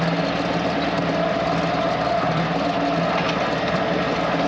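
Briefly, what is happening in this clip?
Kioti CK2610 compact tractor's three-cylinder diesel engine running steadily at an even speed.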